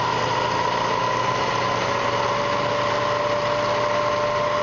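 Bridgeport Series 1 vertical milling machine head running in low range, its spindle motor and variable-speed drive giving a steady whine and hum. One tone of the whine rises slowly in pitch as the speed-change handwheel is turned to raise the spindle speed toward 300 rpm.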